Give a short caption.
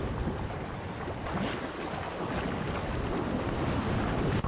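Small surf breaking and washing around a kayak's hull as it comes in to the beach, with wind buffeting the microphone.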